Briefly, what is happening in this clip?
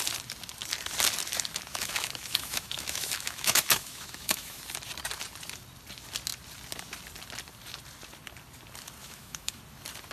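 Plastic carrier bag crinkling and rustling as it is handled.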